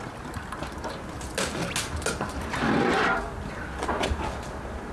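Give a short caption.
Soy sauce and wet fermented soybean mash being strained and scooped over a basin while the paste is separated from the soy sauce: liquid splashing and dripping.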